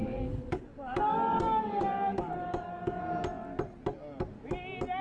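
A group of people singing a hymn, with sharp knocks or strikes about two or three times a second underneath the singing.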